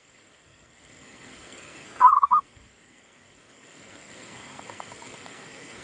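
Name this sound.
dove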